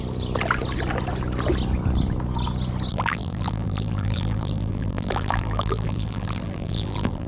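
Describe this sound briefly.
Stand-up paddle board paddle working calm river water: irregular small splashes and drips as the blade dips and lifts. Under them runs a steady low hum.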